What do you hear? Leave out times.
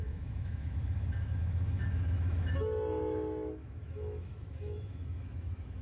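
Amtrak GE Genesis diesel locomotive sounding its horn in several blasts as it approaches the crossing.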